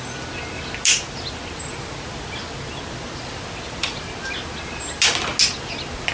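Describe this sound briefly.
A few sharp clicks and light knocks of hard objects being handled at a workbench.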